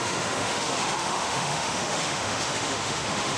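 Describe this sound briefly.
A looping ring ride's train of cars running round and round the inside of its vertical ring track: a loud, steady rolling noise that never lets up.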